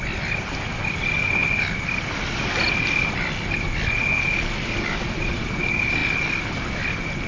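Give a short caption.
A cricket singing at night.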